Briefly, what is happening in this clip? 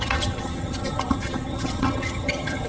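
Tennis balls struck by racket strings during a doubles point.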